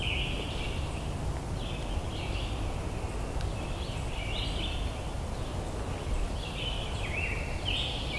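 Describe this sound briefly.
Woodland songbirds singing: a steady run of short, high, stepped phrases, one after another, over a low steady rumble of background noise.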